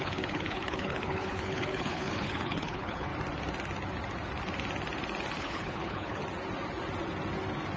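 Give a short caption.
Computerized template sewing machine with a rotating head running at speed, its needle stitching in a rapid, even clatter over a steady mechanical hum as the head follows the pattern.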